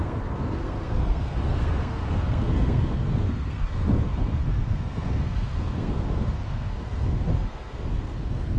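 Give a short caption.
Wind buffeting the microphone in a heavy, gusting low rumble.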